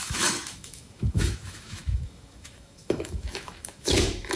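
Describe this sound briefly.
Hands working slime and its mix-ins in a glass dish.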